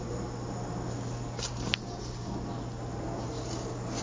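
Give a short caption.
Insects trilling steadily, cricket-like, over a low steady hum.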